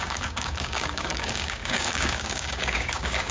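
Packaging crinkling and rustling in the hands, a dense run of small irregular rustles and clicks, as skeins of embroidery floss are unpacked and sorted.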